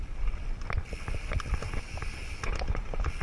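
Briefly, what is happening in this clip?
Mountain bike rattling and knocking over a rough dirt trail, with irregular clicks and clunks from the bike throughout.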